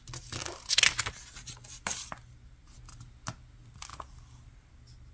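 A page of a picture book being turned, with a papery swish and rustle about half a second in and a shorter one after it. A few light taps follow as the page is settled flat.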